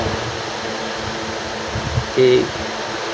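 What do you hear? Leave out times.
Steady background hiss.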